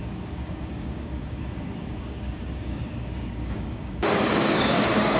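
Low, steady background rumble. About four seconds in, a much louder steady hiss with a thin high whine cuts in suddenly: a TIG welding arc burning.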